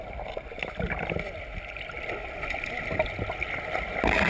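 Stream water gurgling and lapping against a GoPro's waterproof housing held at the waterline, with a brief loud splash about four seconds in.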